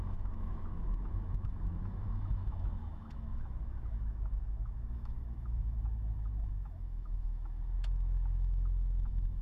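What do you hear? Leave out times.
Audi S4 B9 Avant's engine and tyre noise heard from inside the cabin while driving: a steady low drone over road noise.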